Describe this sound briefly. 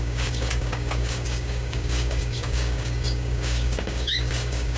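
Hands kneading a crumbly cornstarch-and-cream dough in a bowl: soft, irregular rustling and crackling of the dough pressed and turned, over a steady low hum.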